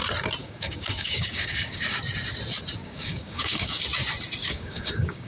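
Foil booster-pack wrapper being handled and torn open by hand: soft, irregular crinkling and scratchy rustles.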